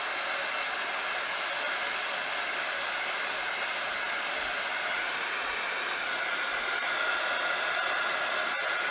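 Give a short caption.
Handheld hot-air dryer switching on and running steadily, a rush of air with a constant fan whine, blowing over wet acrylic paint to dry it.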